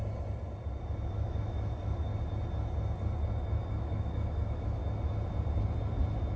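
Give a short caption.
A diesel railcar train running past along the platform.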